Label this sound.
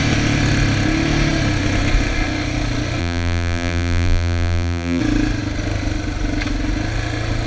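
dirt bike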